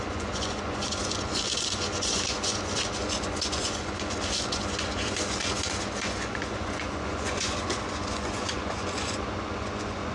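Paper seed packet crinkling and rustling as it is torn and folded open by hand, in irregular bursts with sharp little crackles and ticks of the paper. The bursts die down shortly before the end.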